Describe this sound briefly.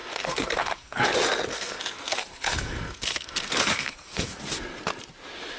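Gear being handled in an inflatable PVC kayak.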